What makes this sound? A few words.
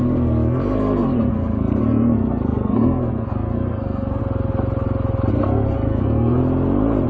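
motorcycle engine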